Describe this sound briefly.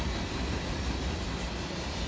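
Freight cars of a Norfolk Southern train rolling past, steel wheels on the rails making a steady low rumble and clatter.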